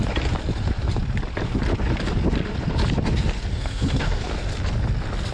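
Wind buffeting the microphone during a mountain bike ride on rough singletrack, with irregular clicks and knocks from the bike rattling over the ground.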